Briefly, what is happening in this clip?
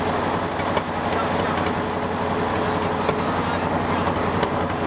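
1977 GMC dump truck's engine running steadily.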